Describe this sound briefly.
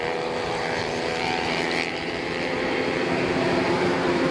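Several race-tuned automatic scooters running hard past on a track, their overlapping engine notes rising and falling in pitch as they accelerate and go by.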